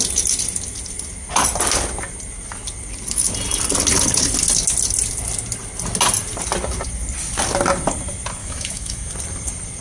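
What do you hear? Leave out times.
Wild mushrooms being washed by hand in a plastic tub of water: water sloshing, with irregular splashes and drips as handfuls are lifted out and dropped back in.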